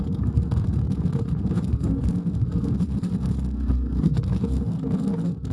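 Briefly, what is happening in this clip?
Dune buggy engine running under way over sand, with a heavy low rumble from the engine, wind and the ride.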